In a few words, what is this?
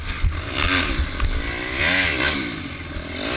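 dirt bike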